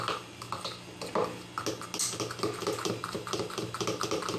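A fork clinking and scraping against a ceramic bowl while condensed milk and lemon juice are stirred into a glaze. There are a few scattered taps at first, then from about two seconds in a quick, even run of light clinks, about six a second.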